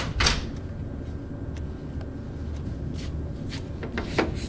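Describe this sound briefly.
A person moving about and handling things: a few soft knocks and clicks.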